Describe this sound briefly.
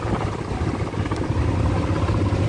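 Strong wind buffeting the microphone over choppy river water, rising and falling in gusts.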